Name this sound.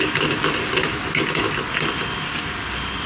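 screw terminal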